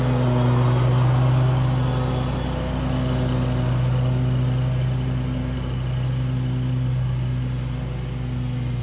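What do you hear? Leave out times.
Scag Tiger Cat II zero-turn mower running at mowing speed with its cutter deck engaged.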